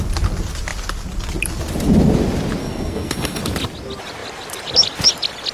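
Rain falling, with scattered drops ticking, a short low rumble about two seconds in, and two short high chirps near the end. The rain thins out a little before four seconds in.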